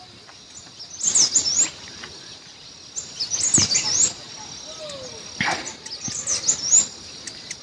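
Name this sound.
bird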